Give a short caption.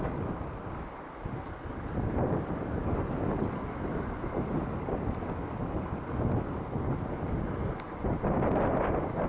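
Wind buffeting the microphone of a camera carried on a moving bicycle.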